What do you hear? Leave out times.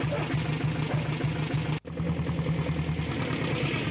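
Royal Enfield Bullet's diesel engine running as the motorcycle is ridden, with a fast, even clatter of firing strokes.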